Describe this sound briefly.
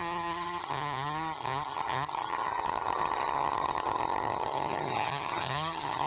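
Stihl MS 381 two-stroke chainsaw cutting through a large teak log, running continuously at high revs, its pitch repeatedly dipping and climbing back as it works through the cut.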